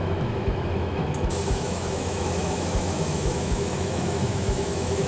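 Spray gun's compressed-air hiss, switching on suddenly about a second in and holding steady as Cerakote is sprayed, over a steady mechanical hum.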